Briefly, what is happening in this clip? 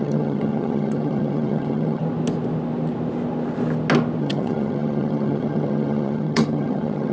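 Steady machine hum in a small workshop, broken by a few sharp clicks of side cutters snipping zip ties off the motorcycle's brake line and wiring.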